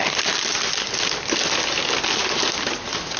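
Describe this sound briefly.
Orange plastic shipping bag crinkling and rustling steadily as hands rummage inside it, with many small sharp crackles.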